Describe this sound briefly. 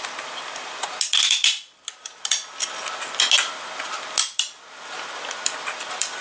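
Small metal parts clicking and clinking as screws, nuts and washers are handled and fitted onto a hard drive platter on a threaded rod, in short clusters of sharp clicks with pauses between.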